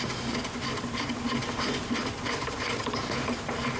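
A hand tool rasping and scraping in the wooden end of an archtop guitar body, working the endpin hole that will take an endpin jack. It makes uneven short scraping strokes, several a second.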